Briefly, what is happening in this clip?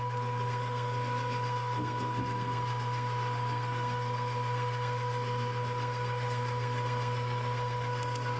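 Jet metal lathe running with its chuck spinning: a loud, steady motor and gear hum with a constant whine above it.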